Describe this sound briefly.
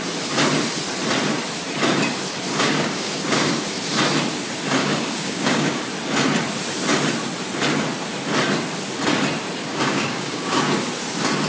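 Handkerchief-tissue packing machines running.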